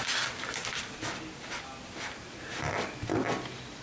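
Fingers and a paper towel rubbing soaked transfer-paper backing off a T-shirt print: a few short scrubbing strokes in the first second, then two louder ones about three seconds in. The wet paper is coming away in little pieces.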